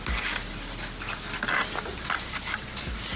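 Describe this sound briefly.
Metal hand trowel scooping and scraping potting soil against a plastic pot, with hands pressing the soil down.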